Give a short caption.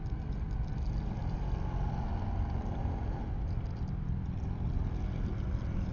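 Electric RC V-hull boat's motor and two-blade propeller running out on the water, a faint whine that shifts in pitch as the boat speeds up and slows. Under it is a steady low rumble.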